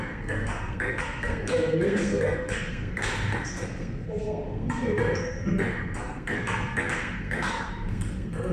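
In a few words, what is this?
table tennis ball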